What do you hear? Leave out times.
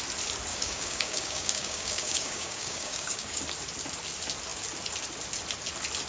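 Hard rain falling steadily: a dense hiss full of the sharp taps of single drops striking a surface.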